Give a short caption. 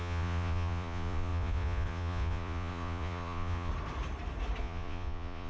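Housatonic Railroad train NX13 rolling past on the rails, a steady rumble of wheels and cars that slowly gets quieter as the train moves away.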